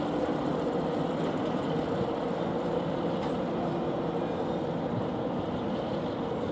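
Diesel train engine idling: a steady drone with an even hum and no change in pitch.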